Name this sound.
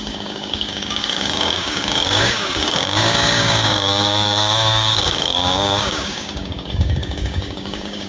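chainsaw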